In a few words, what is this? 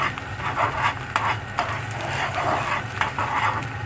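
frying egg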